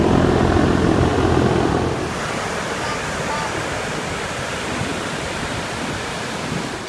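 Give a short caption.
Marine CH-53 heavy-lift helicopter flying overhead, its rotor and turbines giving a steady beating drone.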